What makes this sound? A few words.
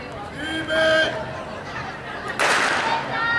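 starting pistol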